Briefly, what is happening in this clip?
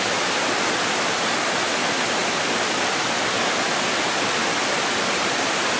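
White water cascading down a rocky creek bed just above a waterfall: a steady, loud, even rush.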